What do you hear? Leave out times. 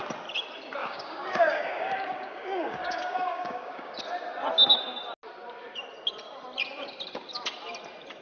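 Basketball game sound in a large gym hall: the ball bouncing on the hardwood court in short sharp knocks, under a voice talking almost throughout.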